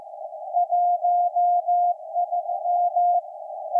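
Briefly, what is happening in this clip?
Morse code from maritime coast station KPH, received on shortwave at 12808.5 kHz through an SDR in CW mode: a steady tone near 700 Hz keyed in dots and dashes over a narrow band of receiver hiss, with short pauses between groups.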